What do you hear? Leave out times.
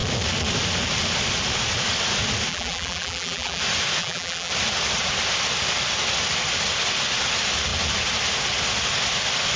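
Heavy rain pouring down steadily in a thunderstorm.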